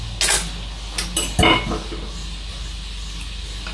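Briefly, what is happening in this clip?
Mouth sounds of someone licking sweet mascarpone cream off a beater: a scatter of short wet smacks and clicks.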